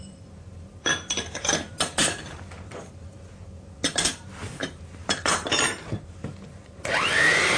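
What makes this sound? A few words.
hand mixer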